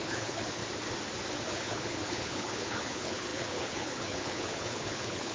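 Small natural waterfall pouring down a rock face into a shallow pool: a steady, even rush of falling and splashing water.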